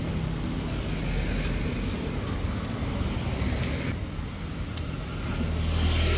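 Road traffic rumbling steadily, with a vehicle passing close by about five and a half seconds in.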